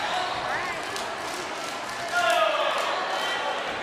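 Taekwondo sparring in a large echoing hall: scattered sharp slaps and thuds of kicks and feet on the mat under steady crowd chatter. About two and a half seconds in, a loud yell falls in pitch over half a second.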